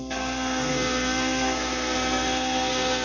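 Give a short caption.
Gas-powered radio-controlled scale Bell 222 helicopter in flight, its small petrol engine and rotors running at a steady pitch.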